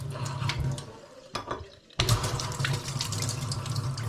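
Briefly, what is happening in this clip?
Kitchen mixer tap running into the sink with a steady rush and a low hum.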